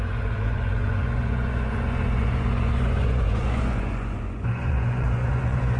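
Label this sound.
tractor engine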